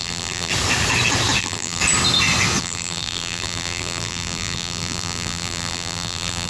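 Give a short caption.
Outdoor ambience: small songbirds chirping and trilling in short bouts over a steady low background noise.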